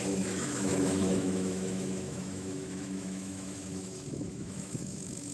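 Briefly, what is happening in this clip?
Petrol walk-behind rotary lawn mower engine running steadily while mowing grass. It swells louder and eases off several times as the mower moves about the yard.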